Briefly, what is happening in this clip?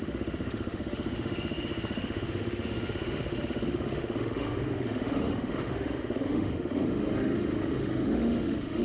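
Off-road dirt bike engine running steadily at low revs, rising and falling a little with the throttle as the bike picks its way over rocky, technical single track.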